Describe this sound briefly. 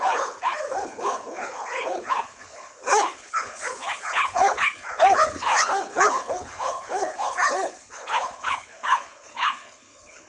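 Dogs barking and yipping, short high calls following one another almost without pause.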